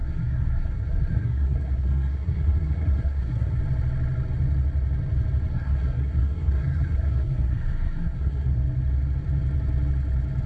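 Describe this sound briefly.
Police motorcycle engines running steadily at a slow procession pace, picked up by a camera mounted on one of the bikes, with the other escort motorcycles riding close alongside and ahead.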